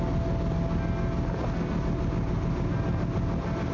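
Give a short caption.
A passenger ferry under way: its engines give a loud, steady drone with a constant hum, mixed with the rush of the wake water along the hull.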